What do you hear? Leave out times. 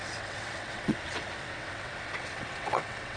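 Wooden cutting-board blank and iron pipe clamps being handled in a glue-up: scattered knocks and clicks of wood against metal, with clamp parts rattling and scraping.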